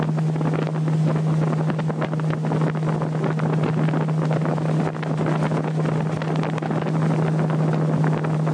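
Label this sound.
boat engine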